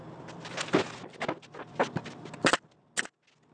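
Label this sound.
band saw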